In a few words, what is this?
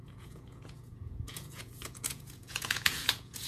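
card handling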